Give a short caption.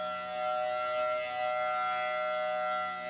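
Federal Signal Thunderbolt 1003 outdoor warning siren sounding a steady full-alert tone at one held pitch.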